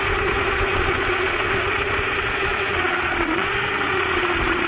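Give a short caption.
Superbike engine running hard at racing revs, heard from a camera mounted on the bike over a rush of wind noise. The engine pitch sinks and climbs slowly through the corners.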